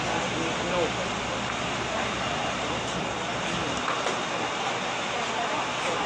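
Steady rushing background noise with faint, indistinct voices talking. Two small clicks come a little after three and a half seconds in.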